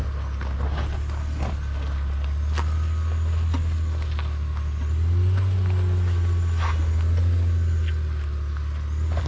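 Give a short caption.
Honda Passport's V6 engine pulling the SUV slowly up a rocky trail, its low steady note swelling in pitch and level a few times as it climbs over rock steps. Scattered clicks and crunches of the tyres on stone.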